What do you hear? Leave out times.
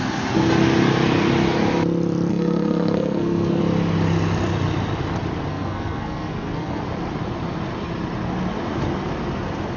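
Hino tour bus's diesel engine running and pulling away past the camera, with its low drone rising and falling.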